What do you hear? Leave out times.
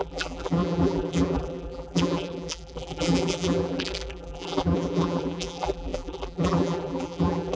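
A person biting and chewing a slab of crunchy coloured ice.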